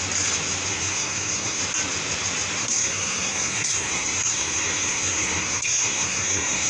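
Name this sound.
spatula and pan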